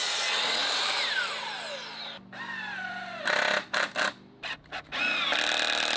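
DeWalt compound miter saw running through a cut in 2x4 lumber, its blade winding down with a falling whine. Then a cordless drill drives screws through 2x4s in several short bursts, its motor whining up at each trigger pull, with one longer run near the end.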